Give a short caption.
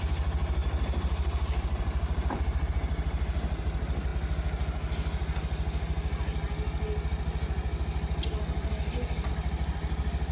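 Honda Scoopy motor scooter's small single-cylinder engine idling steadily.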